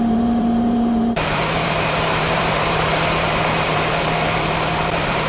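A steady electrical hum, cut off suddenly about one and a half seconds in by the even rushing hiss of a hot air rework station's blower, with a low steady hum under it. The station is heating the flux-coated amplifier chips for removal.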